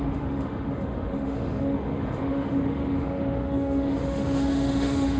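A machine running with a steady hum, with some light rattling a little over halfway through.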